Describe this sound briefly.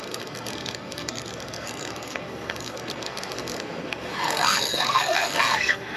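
Spinning reel being cranked to wind in line, its gears giving a fast, fine clicking.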